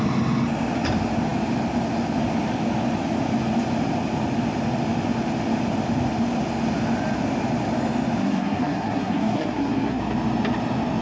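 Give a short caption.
JCB 3DX backhoe loader's diesel engine running steadily as the operator works the backhoe arm around a concrete culvert pipe.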